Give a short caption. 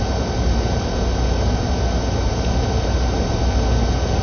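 Steady low hum and hiss of background noise.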